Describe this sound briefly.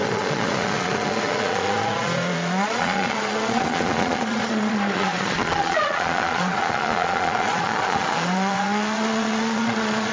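Nissan SR20DET turbocharged four-cylinder engine in an AE86 Trueno, heard from inside the cabin while drifting.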